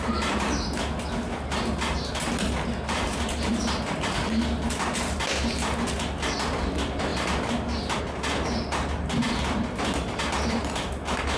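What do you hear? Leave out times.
Metal ladle stirring a pot of soup, knocking and scraping against the side of the metal pot in a steady run of light clinks.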